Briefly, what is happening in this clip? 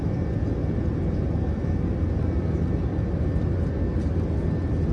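Cabin noise of an Airbus A321 in climb: a steady low roar of airflow and its IAE V2533-A5 turbofans at climb thrust, with a faint steady whine above it.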